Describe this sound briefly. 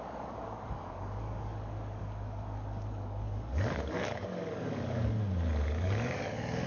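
Car engines revving and accelerating, loud, with the pitch climbing and dropping again and again.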